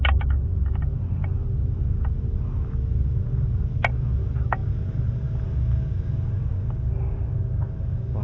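A steady low rumble with scattered short clicks and crackles, a cluster at the start and single ones later, from footsteps over litter-strewn ground.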